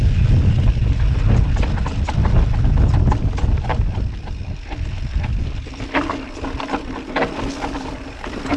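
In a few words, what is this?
mountain bike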